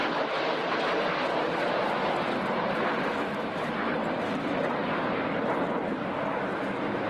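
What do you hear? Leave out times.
Jet engine roar from a mixed formation flypast: nine Red Arrows BAE Hawk jets flying with an F-35B Lightning II and Eurofighter Typhoons.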